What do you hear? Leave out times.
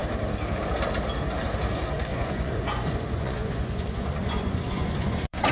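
Mann steam wagon running and driving over gravel, a steady mechanical clatter from the engine and wheels, with a few sharp knocks.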